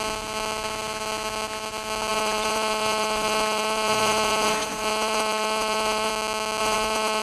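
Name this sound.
electrical buzz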